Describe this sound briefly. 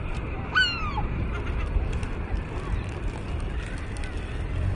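Bird calls at a seabird colony.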